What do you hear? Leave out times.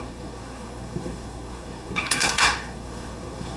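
Sparse clicks and knocks of a chef's knife on a cutting board and on a ceramic plate as deep-fried fish-paste patties are cut and plated.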